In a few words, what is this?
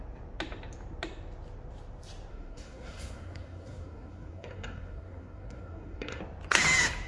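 impact wrench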